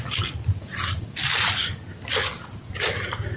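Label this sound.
footsteps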